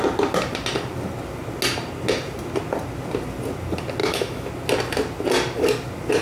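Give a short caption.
Glass ceiling-light shade being fitted to its fixture.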